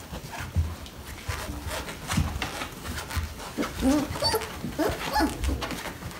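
Three-week-old basset hound puppies whimpering, a few short, high squeaky whines clustered between about three and a half and five seconds in, over soft bumps and scrabbling of paws.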